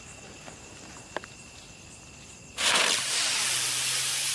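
Helicopter firework, a spinner with plastic rotor blades, catching light about three seconds in with a sudden loud hissing rush and flying up into the air, hissing steadily with a faint low hum beneath.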